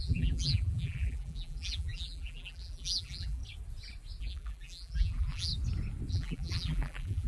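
Many small birds chirping and calling, short high chirps overlapping throughout, over a low rumble that drops away briefly past the middle.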